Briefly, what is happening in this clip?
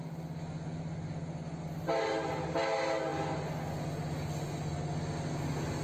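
Approaching freight train led by EMD SD70ACe diesel-electric locomotives with 16-cylinder two-stroke engines: a steady engine drone grows gradually louder.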